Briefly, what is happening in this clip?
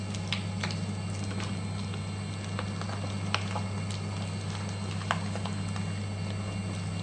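Mini industrial shredder running with a steady low motor hum while its hook-toothed cutter blades grip and tear up cardboard boxes.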